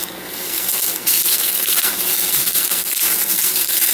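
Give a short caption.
Plastic bubble wrap crinkling and crackling irregularly as it is handled and peeled off a yo-yo.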